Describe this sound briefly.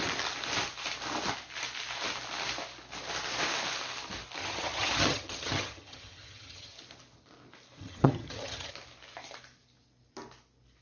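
Plastic poly mailer bag crinkling and rustling as it is torn open and a boxed item is pulled out of it.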